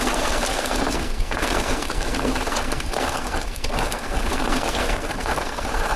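Mountain bike rolling downhill over a loose, rocky trail: tyres crunching and skittering on loose stones, with many small sharp knocks and rattles from the bike. A steady low rumble of wind on the chest-mounted camera's microphone runs underneath.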